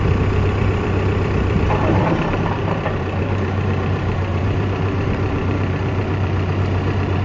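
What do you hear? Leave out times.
Caterpillar 420F backhoe loader's diesel engine running steadily while the backhoe boom and bucket are worked hydraulically, part of cycling the hydraulic fluid through the system at startup.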